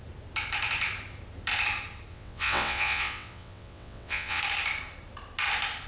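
Plastic toy pieces and their packaging being handled: a string of short, sharp rustles, roughly one a second.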